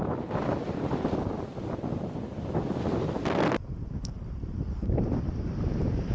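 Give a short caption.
Wind rushing over the camera microphone of a paraglider in flight, gusting.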